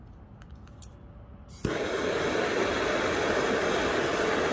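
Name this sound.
gas torch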